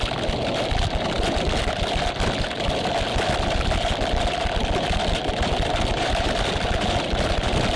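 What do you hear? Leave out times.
Torrential rain pouring down, a loud, steady, dense hiss that does not let up.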